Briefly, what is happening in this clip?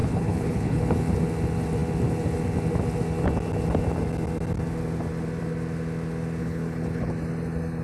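Small motorboat's engine running steadily.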